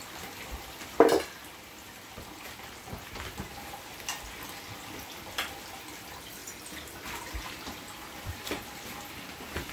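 Light clicks and knocks of tableware, dishes and chopsticks being handled, over a faint steady hiss, with one louder knock about a second in.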